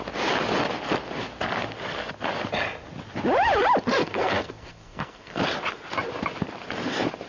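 Nylon duffel bag rustling and being handled as a tent and cot are packed into it. About three and a half seconds in, the bag's long zipper is pulled closed in a quick run whose pitch rises and falls; this is the loudest sound.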